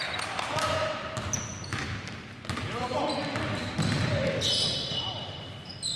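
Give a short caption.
Basketball game in a large gym: the ball bouncing on the hardwood floor, short sharp impacts and squeaks, and players' voices calling out, all echoing in the hall.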